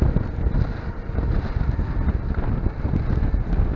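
Wind buffeting the microphone of a handlebar-mounted camera on a moving bicycle: a loud, uneven low rumble with faint light ticks.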